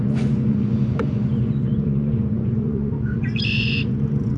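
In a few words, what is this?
bird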